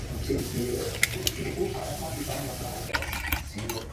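Raw egg being broken into a ceramic bowl of mashed banana, shell pulled apart with a soft wet squish and a few light taps. Near the end a fork starts beating the mixture, clinking against the bowl.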